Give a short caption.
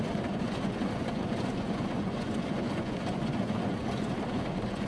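Ryko Softgloss Maxx 5 automatic car wash working over a pickup truck: a steady rush of water spray and wash machinery, muffled through the closed cab.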